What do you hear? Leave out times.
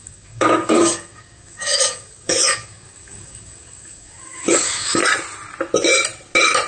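A spatula scraping and knocking against a stainless steel pan and pressure cooker as cooked whole masoor dal is scooped into the masala and stirred.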